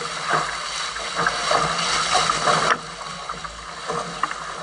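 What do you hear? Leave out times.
Water rushing and splashing against the hulls of a Weta trimaran sailing fast through chop, with many short slaps of spray.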